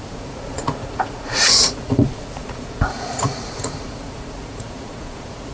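Scattered computer mouse clicks, about half a dozen short, sharp ones, with a brief soft hiss about one and a half seconds in.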